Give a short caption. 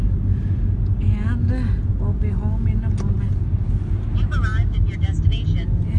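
Steady low rumble of a car's tyre and engine noise heard from inside the moving car's cabin, with faint voices now and then.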